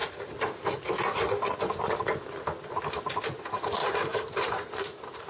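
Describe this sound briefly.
Irregular light clicks, taps and scrapes as a small circuit board, the front USB port board, is worked against the sheet-metal bracket inside a Dell desktop computer. The board will not seat and is being pulled back out.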